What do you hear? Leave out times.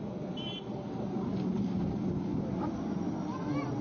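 Busy outdoor ambience.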